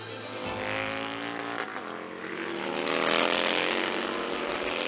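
Racing motorcycle engine running at high revs on track, its pitch climbing as it accelerates.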